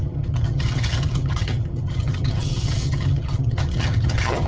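Foil wrapper of a trading-card pack crinkling and tearing as it is ripped open by hand: a dense run of small crackles, with a louder rip about three seconds in.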